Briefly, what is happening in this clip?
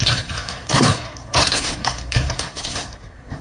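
Excess craft vinyl being peeled off a cutting mat and weeded, crackling and crinkling in irregular bursts with small ticks and taps.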